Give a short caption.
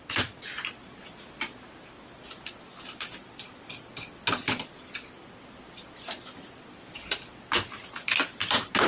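Baseball cards and clear plastic penny sleeves being handled: irregular faint crinkles and flicks as cards are slid into the sleeves and set down, with a few sharper clicks.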